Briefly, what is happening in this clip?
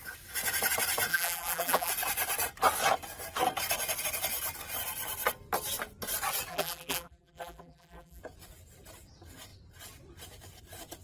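A hand scraper's blade scraping old paint and rust off sheet-steel pump parts in rasping strokes.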